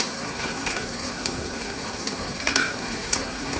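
Fried moong dal dumplings dropped one by one into thin simmering gravy in a steel pot, giving soft scattered plops and ticks over a faint steady hum.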